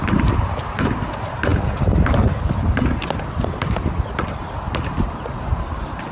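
Basketball bouncing on asphalt as it is dribbled: a string of sharp, irregular bounces, about one to two a second.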